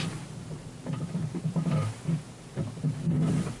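A man's low voice, faint and in short broken snatches without clear words.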